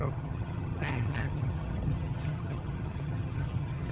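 A few short, high-pitched vocal sounds: one falling call at the start and two quick sharp ones about a second in, over a steady low hum.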